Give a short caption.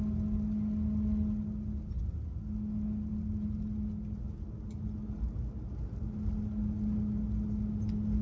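Cabin noise inside a Boeing 737-500 around landing: a steady rumble of its CFM56 engines and airflow.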